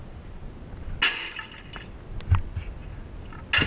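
A wooden 2x4 smashing down on a plastic boom box twice, about two and a half seconds apart. Each blow is a sharp crack followed by a brief clatter of breaking plastic and parts, with a smaller knock between them.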